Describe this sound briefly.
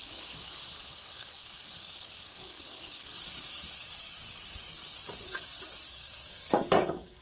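Sliced onions sizzling in hot rendered bacon fat in a 10-inch cast iron Dutch oven while being stirred with tongs.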